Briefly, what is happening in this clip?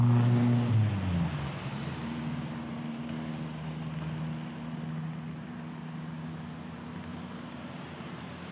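Steady rain on a wet street, with a motor vehicle passing close on the wet road.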